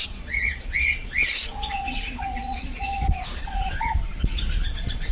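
A mix of captive birds calling in an aviary: repeated short chirps, a few loud harsh calls, and a run of steady whistled notes, with a brief knock about three and a half seconds in.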